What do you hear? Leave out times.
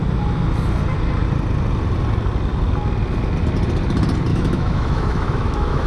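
Steady wind rush on an action camera's microphone while riding a scooter at road speed, with road and scooter engine noise underneath.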